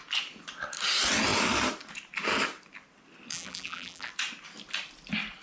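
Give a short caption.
Close-up eating sounds: wet chewing and lip smacks throughout.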